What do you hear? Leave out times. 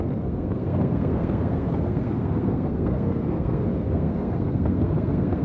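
Steady, loud wind buffeting on the microphone over the low rumble of a moving vehicle.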